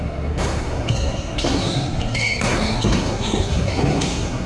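Badminton doubles rally: sharp racket hits on the shuttlecock about once a second, mixed with short high squeaks of shoes on the court floor.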